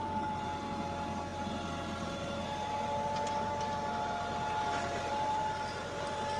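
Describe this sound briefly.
385 tractor running steadily under load while it pulls a spring-tine cultivator through soil, with a constant whine from the engine and drivetrain over a low hum.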